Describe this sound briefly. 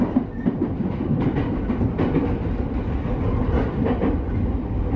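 Cabin running noise of a JR East E217-series commuter train's motor car, which has Mitsubishi IGBT-VVVF traction equipment, under way.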